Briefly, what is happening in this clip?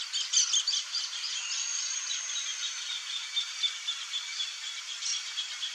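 Wild birds chirping and whistling in a busy run of short high calls.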